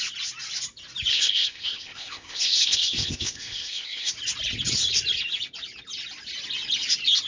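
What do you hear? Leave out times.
A flock of budgerigars chattering and chirping continuously in a dense, busy warble. A few brief low thuds break in here and there.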